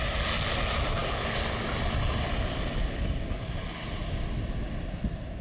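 Wings Air ATR 72 turboprop airliner taking off at a distance: a steady engine noise, strongest in the first couple of seconds and then slowly fading.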